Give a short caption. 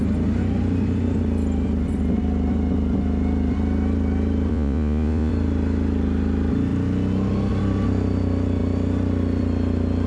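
CFMoto 1000 ATV's V-twin engine running under way.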